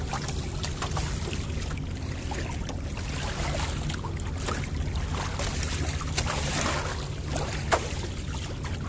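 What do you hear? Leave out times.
Wind buffeting the microphone as a steady low rumble, with irregular splashes and washing of water along the hull of a small wooden sailing dinghy under way.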